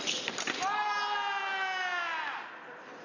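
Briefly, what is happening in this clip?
A sabre fencing exchange.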